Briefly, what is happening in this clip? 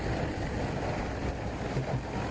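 Coir defibering machinery and its husk conveyor running, a steady mechanical noise with a low rumble.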